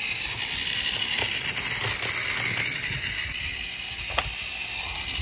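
Battery-powered TOMY Motor Road & Rail toy engine running along plastic track: a steady motor and gear whir with clacking and a few sharp clicks from the wheels over the track.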